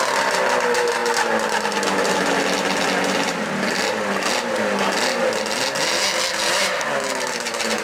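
Snowmobile engine running at low speed, its pitch rising and falling again and again as the engine speeds up and drops back.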